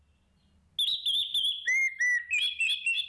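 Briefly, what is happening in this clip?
Orange-headed thrush singing.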